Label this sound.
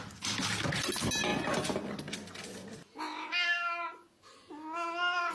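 cat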